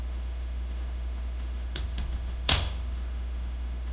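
A few light clicks, then one louder knock about three-quarters of the way through, from 3D-printed plastic gears being handled, set down and picked up. A steady low hum runs underneath.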